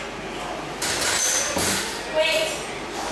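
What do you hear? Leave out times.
Wire doors on plastic dog crates being unlatched and swung open one after another, with repeated metal clinks and rattles, among short pitched calls from the dogs inside.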